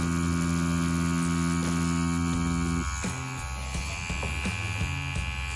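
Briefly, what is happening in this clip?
CNC-WE wireless rotary tattoo machine running with a steady hum as its needle pulls lines into practice skin.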